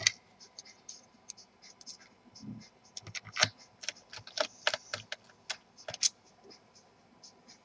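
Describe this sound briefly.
Small hand screwdriver driving screws back into an Asus VivoBook N580V's aluminium bottom cover.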